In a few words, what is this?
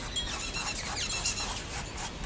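paintbrush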